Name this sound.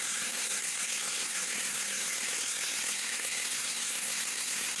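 minibike engine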